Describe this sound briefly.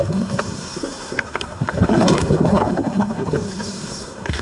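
Underwater scuba breathing through a regulator.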